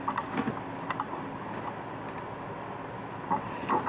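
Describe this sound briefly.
Handling noise as a phone camera is moved and set in place: scattered clicks, knocks and rustles.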